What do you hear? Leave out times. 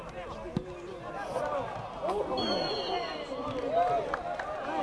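Overlapping voices of players and spectators calling out during a football match, with a couple of sharp thuds of the ball being kicked.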